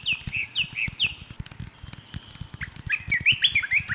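Birds chirping: four quick downward chirps in the first second, then a thin steady whistle and a flurry of chirps near the end, over a faint crackle.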